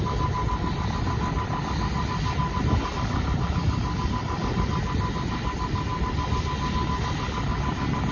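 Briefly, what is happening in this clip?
Helicopter turbine engine running during start-up: a steady high whine over a low rumble, with the rotor turning.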